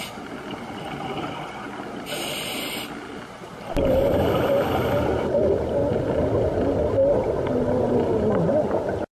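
Underwater sound of scuba diving: two short hissing breaths through a regulator, then, from about three and a half seconds in, a louder wavering gurgle of exhaust bubbles close by. It cuts off abruptly near the end.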